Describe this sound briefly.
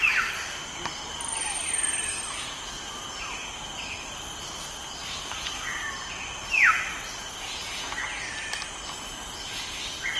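A bird calling with loud, short notes that slide down in pitch, now singly, now two or three in quick succession, over a steady high-pitched drone of insects.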